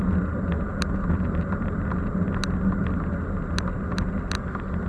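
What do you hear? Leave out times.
A motor vehicle running along steadily, its engine and road noise making a constant low hum, with many small scattered clicks through it.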